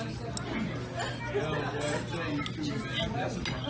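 Diner background chatter, with a fork and knife clinking against china plates three times, the sharpest clink near the end.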